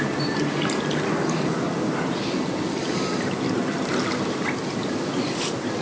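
Pool water lapping and sloshing gently as a floating body is drawn slowly through it, with a steady low wash and scattered small drips and splashes.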